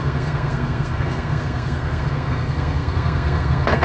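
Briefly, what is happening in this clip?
Kitchen ventilation fan running with a steady low hum.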